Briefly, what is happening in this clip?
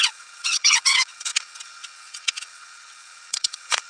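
Short metal clinks and scrapes as a steel tube is handled and set against a steel plate.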